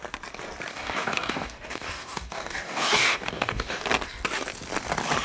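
Hockey skates scraping and carving on ice: a quick run of short, crisp scrapes and clicks, with one louder, longer hissing scrape about three seconds in.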